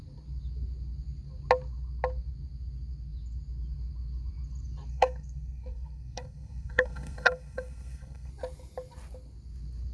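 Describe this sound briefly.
Wooden bell hanging from a grazing water buffalo's neck clonking irregularly, often two or three hollow knocks in quick succession as the animal moves its head. A steady high insect drone runs underneath.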